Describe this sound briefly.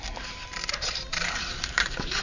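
Small craft scissors snipping through printed paper in many short cuts, with the crackle of the paper being turned, as a flower is fussy cut around its outline.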